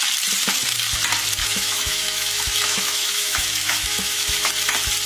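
Ground masala paste and chopped onions sizzling in hot oil in a kadhai, stirred with a steel spoon that scrapes and clicks against the pan again and again.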